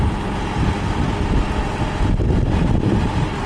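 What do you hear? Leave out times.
Diesel engine of a log truck idling steadily.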